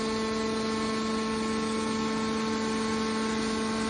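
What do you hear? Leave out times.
Hydraulic power unit of a scrap metal baler, an electric motor driving the hydraulic pump, running under load with a steady hum at one fixed pitch while the hydraulic cylinder folds the baler's lid down onto a charge of coiled scrap wire.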